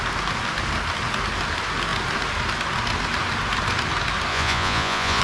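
HO-scale model trains rolling on sectional track: a steady rattle of small metal wheels on the rails, with light clicks over the rail joints that come more often near the end.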